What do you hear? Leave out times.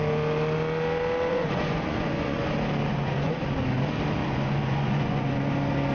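Suzuki GSX-R750 inline-four engine accelerating hard from low speed, rising quickly and dropping in pitch at three quick upshifts.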